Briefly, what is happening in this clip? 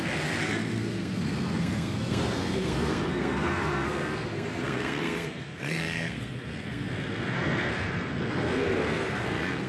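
Several pitbike engines revving up and down as the bikes race around an indoor dirt track, the sound carrying through a large hall.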